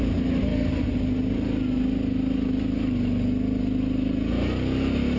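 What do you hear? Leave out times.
ATV engine running steadily on a dirt trail, its pitch wavering a little with the throttle.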